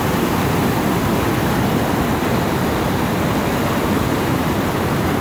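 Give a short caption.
River rapids rushing over rocks.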